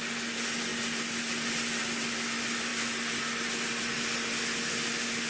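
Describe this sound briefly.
Mikron VCE800 Pro X CNC milling machine running, its spindle turning a small end mill that cuts a shallow groove into a metal block. It makes a steady hum with a fainter higher tone above it, under an even hiss, unchanging throughout.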